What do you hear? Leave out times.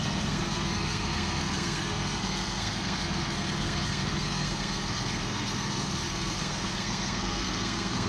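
Small single-cylinder diesel engine on a mobile egg-laying brick machine, running steadily with a few sharp metal clanks.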